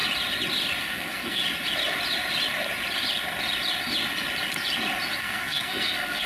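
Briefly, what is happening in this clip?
Small birds chirping continuously and faintly, over a low background rumble of distant road traffic and a steady faint hum.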